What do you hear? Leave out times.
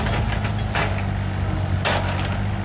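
Takeuchi TB135 mini excavator's diesel engine running steadily.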